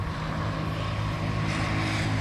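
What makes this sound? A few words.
diesel locomotive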